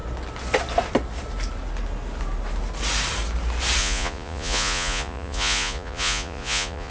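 A cloth rag wiped hard back and forth over a sharpening stone, a run of scrubbing strokes that begins about three seconds in and quickens toward the end. A few light clicks of handling come first.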